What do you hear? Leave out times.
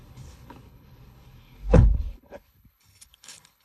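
Protective plastic wrap rustling and tearing off a new Bentley's steering wheel, with scattered clicks and one loud thump.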